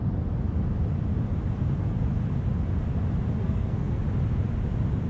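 Steady rush of river water pouring over a dam spillway and churning in the pool below it.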